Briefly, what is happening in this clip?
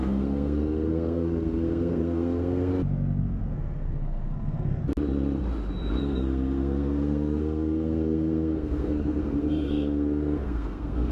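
Kawasaki Z900 inline-four engine heard from the saddle, pulling up in pitch in several rising runs.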